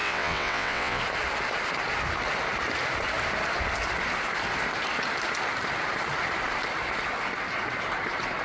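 A large theatre audience applauding steadily, a dense continuous clapping that eases off slightly toward the end.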